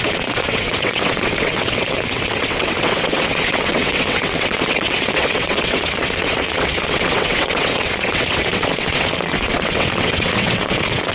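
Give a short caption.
Steady rain falling, with many separate raindrop hits ticking through the hiss.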